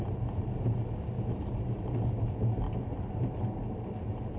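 Steady low hum of a car engine idling, heard inside the closed cabin.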